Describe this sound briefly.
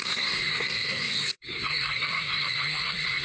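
Dense chorus of frogs calling in rain-flooded grass, a steady, fast-pulsing trill of many voices.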